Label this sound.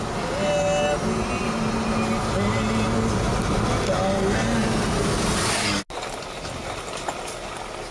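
engine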